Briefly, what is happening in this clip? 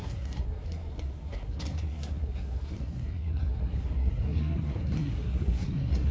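A steady low hum throughout, with faint rustling and soft short clicks of a silk saree being handled and unfolded by hand.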